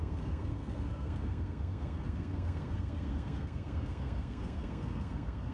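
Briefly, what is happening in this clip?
Steady low rumble of a train in a railway station, with a few short high squeaks.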